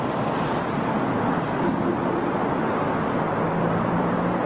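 Steady noise of distant road traffic, with a faint low hum running under it.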